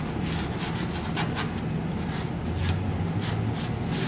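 Pastel stick rubbing and scratching across paper in short, irregular strokes, about two to three a second.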